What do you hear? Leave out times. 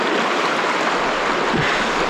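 River water running past, a steady rushing hiss.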